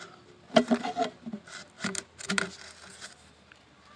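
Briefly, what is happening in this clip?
A hard PVC end cap being pushed and worked onto the glued end of a 4-inch PVC pipe: plastic scraping and rubbing in short, irregular strokes, with a few light knocks.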